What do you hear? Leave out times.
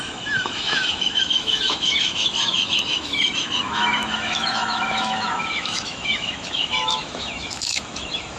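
Small birds chirping and twittering in rapid repeated calls, with a few sharp clicks.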